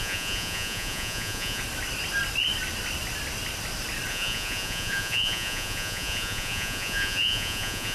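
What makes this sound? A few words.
chirp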